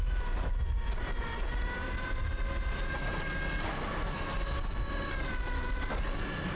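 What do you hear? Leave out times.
Automated side-loader garbage truck's engine running under load, with its hydraulic pump whining, the pitch rising and falling, as the arm lifts a cart over the hopper, dumps it and sets it back down. A few short clatters come through over the whine.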